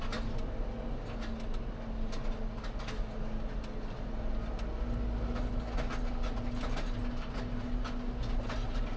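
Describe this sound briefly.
Tractor engine running steadily as heard inside the cab on the road.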